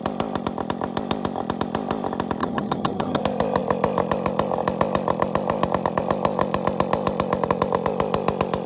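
Husqvarna 562 two-stroke chainsaw running at full throttle, cutting down through a large log. It runs with a fast, even pulse, and its pitch drops a little about three and a half seconds in as the chain takes more load in the cut.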